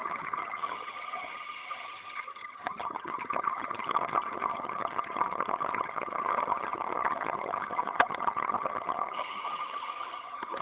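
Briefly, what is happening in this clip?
Underwater sound from a scuba diver's camera: a steady crackling water noise.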